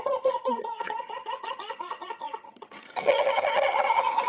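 A boy laughing hard in rapid, breathless fits. About three seconds in, it breaks off abruptly into louder laughter from other people.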